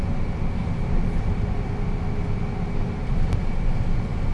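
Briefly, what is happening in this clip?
Inside a moving Mercedes-Benz O405NH bus: steady engine and road rumble with a faint steady whine.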